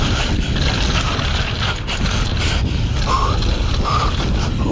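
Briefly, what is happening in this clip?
Downhill mountain bike ridden at race speed over a dry, dusty dirt trail: steady wind rush on the camera microphone with the tyres on loose dirt and the bike rattling and knocking over bumps.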